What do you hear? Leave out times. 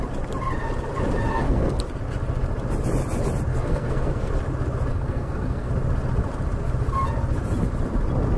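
TVS Apache RTR 160's single-cylinder engine running steadily at low speed while riding over a rough, broken stone-slab dirt track, mixed with a constant road rumble.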